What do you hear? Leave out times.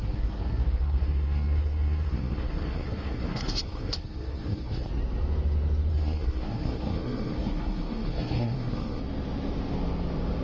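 Sisu truck's diesel engine running, heard inside the cab: a low drone whose pitch steps up and down a few times as the engine speed changes. There are a few brief clicks along the way.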